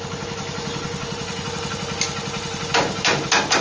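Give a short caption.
Hammer striking the steel tube joint of a motorcycle sidecar frame, typical of chipping slag off a fresh stick weld.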